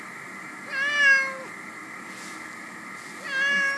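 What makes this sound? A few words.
cat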